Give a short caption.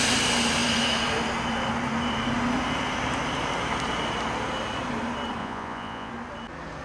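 A bus engine running slowly as the bus manoeuvres.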